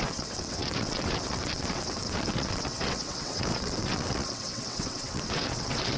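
Two-bladed utility helicopter hovering overhead, its rotor running steadily, with rotor downwash buffeting the microphone in irregular gusts. The buffets are loudest about half a second in and near the end.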